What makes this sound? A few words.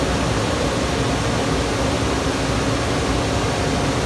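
blower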